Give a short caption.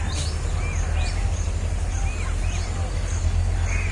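Birds chirping and calling repeatedly over a steady low rumble.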